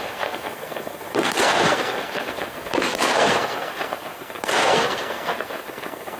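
Consumer fireworks from a firework cake assortment going off: three sharp bangs about one and a half seconds apart, each followed by a fading hiss, then dying away.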